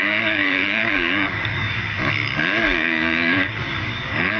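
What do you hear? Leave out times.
Motocross bike engine revving hard and falling back again and again as the throttle is opened and closed through the gears, with heavy wind rush on the helmet-mounted microphone.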